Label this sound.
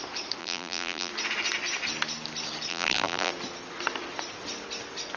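roasting spit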